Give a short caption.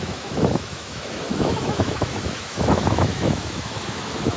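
Typhoon wind gusting and buffeting the phone's microphone in irregular low rumbling surges over a steady hiss.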